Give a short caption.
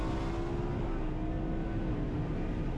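Whipple-supercharged Ford F-150 engine pulling hard at full throttle, heard from inside the cab: the pitch climbs steeply.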